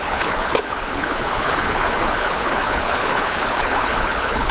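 Small mountain creek running steadily over logs and rocks, with a few sharp clicks of trekking poles striking the logs, one pair about half a second in and another near the end.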